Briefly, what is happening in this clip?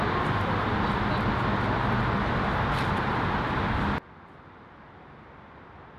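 Steady outdoor background noise.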